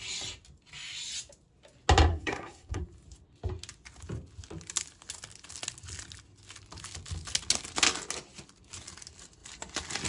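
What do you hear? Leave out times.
Thin protective plastic film being peeled and crumpled by hand, with a glass shelf handled over a ceramic sink: irregular rustles, crinkles and tearing sounds broken by scrapes and knocks.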